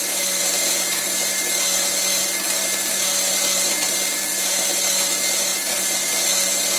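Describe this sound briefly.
MG996R 360-degree continuous-rotation servo spinning under Arduino control: a steady whine of its small DC motor and metal gear train.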